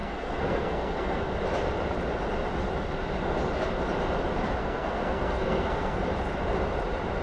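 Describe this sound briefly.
Running noise heard inside an electric commuter train moving at speed.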